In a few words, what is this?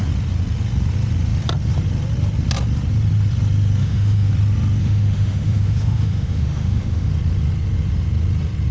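motorcycle engine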